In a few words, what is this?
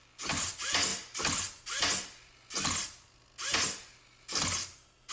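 robot motor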